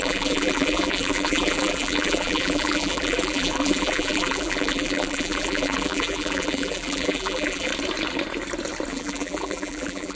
rudolstadt, castle ascent, fountain
At another historical street fountain, that in former times may provided drinking water for passengers. The sound of the floating water.
soundmap d - topographic field recordings and social ambiences
Rudolstadt, Germany, 6 October 2011, ~16:00